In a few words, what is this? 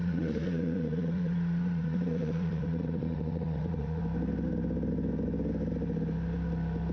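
dirt bike engine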